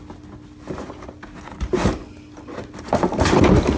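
Clarinet case being pulled out of a cardboard box, its fabric and the cardboard rubbing and scraping. There is a short scrape about two seconds in and the loudest, longest scrape from about three seconds in.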